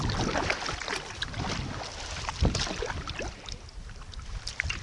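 Sea kayak paddle dipping into calm sea water with soft splashes and drips, alongside light water noise against the hull.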